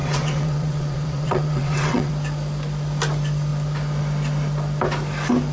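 Light taps and clicks of a knife cutting a soft mozzarella ball on a plastic cutting board and of slices being laid on a pizza. There are about five separate taps, the two near the end the loudest, over a steady low hum.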